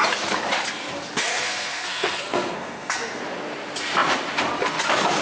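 Thermoform fill-seal packaging machine running: its pneumatic cylinders hiss as they vent air, among repeated clacks of the tooling as the sealed cup web moves through.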